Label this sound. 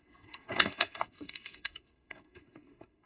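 vacuum cleaner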